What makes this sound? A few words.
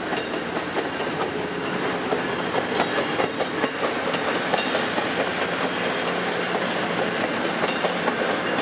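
passenger train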